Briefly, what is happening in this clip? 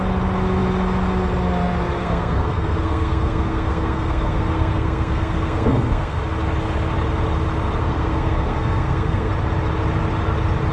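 Mack semi truck's diesel engine running steadily while the hydraulic hoist raises the dump trailer's box.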